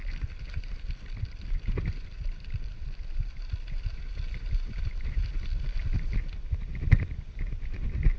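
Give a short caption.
A bicycle rolling along a path, picked up inside a GoPro's waterproof housing: steady tyre rumble and wind noise.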